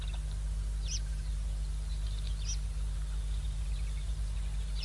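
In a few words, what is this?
birds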